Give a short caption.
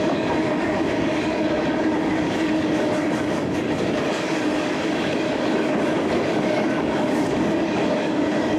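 Freight train of covered hopper cars rolling past close by. There is a loud, steady noise of steel wheels on the rails, with clicking over the rail joints and a steady ringing hum beneath it.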